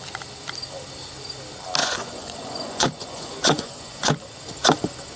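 Five sharp clicks about half a second apart, after a brief rustle, over a faint steady high-pitched insect trill.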